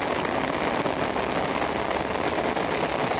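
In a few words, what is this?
rain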